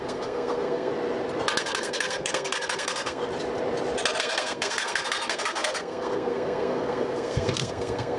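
Gloved hands scraping and clattering among small scrap metal parts on a concrete floor, in two rough stretches of a second or two each, with a few scattered knocks, over a steady hum.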